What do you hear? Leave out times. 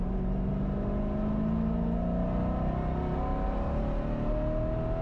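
1999 C5 Corvette's LS1 5.7-litre V8 with long-tube headers running hard on track.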